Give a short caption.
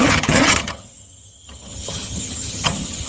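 Air ratchet running on the U-bolt nuts of a leaf-spring plate on the rear axle.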